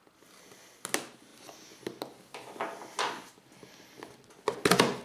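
Cardboard shipping box being opened by hand: separate scrapes, rustles and knocks of the lid and its taped flaps, the loudest cluster near the end.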